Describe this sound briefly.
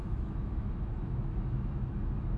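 Tugboat's diesel engine running steadily with a low, even rumble while the tug holds a towline to a bulk carrier.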